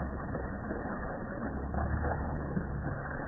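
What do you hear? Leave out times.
Fountain jet splashing steadily into its pool.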